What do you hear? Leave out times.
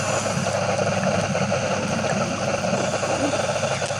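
Underwater sound: a steady engine hum carried through the water, tagged as a boat.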